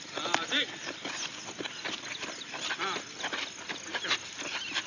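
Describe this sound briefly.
A few short bleats from livestock, with a wavering, quavering tone, over steady open-air background noise.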